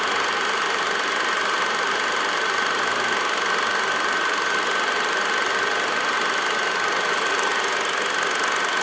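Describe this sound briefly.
A film projector running steadily.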